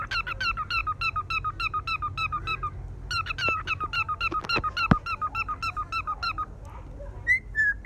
Sound effects > Animals
Cậu Chiến Mười's Malaysia parrot.